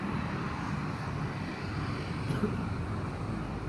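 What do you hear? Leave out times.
Busy city street traffic: a steady hum of motor vehicles.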